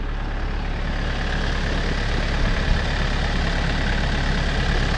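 Vehicle engine running steadily, growing slightly louder, with a faint high whine coming in about one and a half seconds in.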